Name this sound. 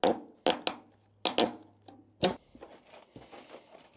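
hammer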